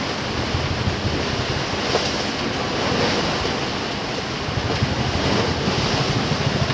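Waves rushing and breaking along the hull of a sailboat driving through rough seas, with wind buffeting the microphone as an uneven low rumble.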